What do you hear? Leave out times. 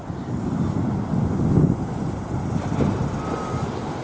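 Wind buffeting the camera microphone.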